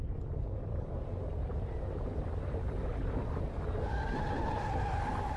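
Low rumbling drone of a film soundtrack, slowly building, with a faint sustained tone entering about three and a half seconds in; a sudden loud hiss breaks in at the very end.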